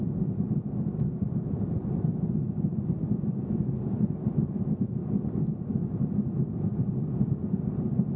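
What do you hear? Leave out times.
Steady cabin noise of a jet airliner in flight, heard by a window over the wing: engine and airflow noise as an even low rumble that does not change.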